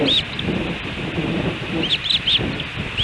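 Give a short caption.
Osprey chirping.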